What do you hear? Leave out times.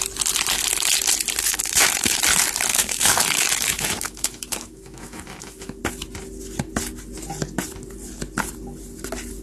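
Foil trading card pack wrappers being torn open and crinkled, in two loud stretches.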